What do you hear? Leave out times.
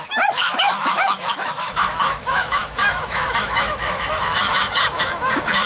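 A flock of domestic geese honking as they crowd in to be fed.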